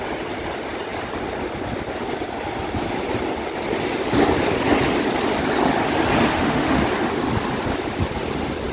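Sea surf washing in and breaking over rocks in the shallows, a steady rush that swells a little about four and a half seconds in.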